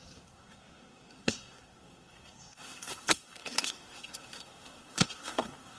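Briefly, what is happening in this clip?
Metal-headed hammer striking a wooden peg and a wood chisel cut into a timber post joint.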